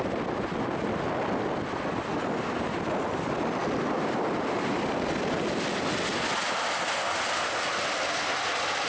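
Boeing 737-800 jet airliner's CFM56 turbofan engines during landing: a steady loud jet rush through touchdown, growing louder and higher about six and a half seconds in as the aircraft rolls out on the runway.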